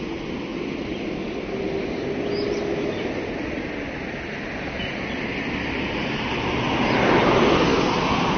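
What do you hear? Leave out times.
Road traffic passing on a nearby road: a steady hiss and rumble of tyres and engines.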